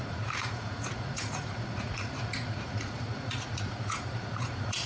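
Close-up crunching of a raw jalapeño pepper being bitten and chewed: scattered sharp crisp crackles, about one a second, the loudest near the end.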